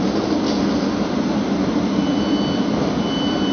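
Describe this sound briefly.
Thameslink Class 700 electric multiple unit standing at the platform, its onboard equipment humming steadily.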